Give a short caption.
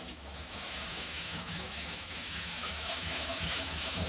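Kitchen tap running into a stainless steel sink while pots are rinsed under it, with a few light knocks of metal.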